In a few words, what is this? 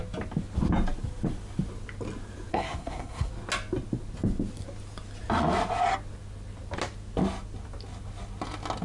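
pouring water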